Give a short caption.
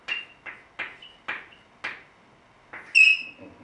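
Chalk writing on a blackboard: about five short taps and strokes.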